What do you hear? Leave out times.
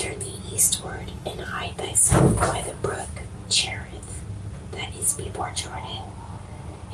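A person whispering, reading aloud, with crisp hissing sibilants over a faint steady low hum.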